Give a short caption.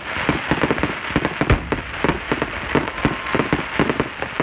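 Aerial fireworks going off in a dense, unbroken barrage.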